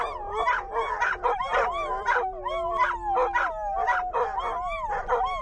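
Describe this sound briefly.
Two German shorthaired pointers howling, whining and yipping without a break, their wavering cries overlapping inside a car. It is the excited noise they make on arriving for a walk.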